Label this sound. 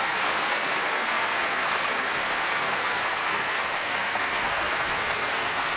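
applause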